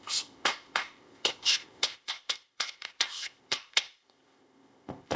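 Metal spoon scraping and tapping against a bowl as a tomato and olive topping is scooped out over fish in a foil baking pan: a quick run of sharp clicks and scrapes, a short pause, then a few more taps near the end.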